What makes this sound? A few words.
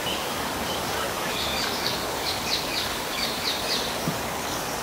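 birds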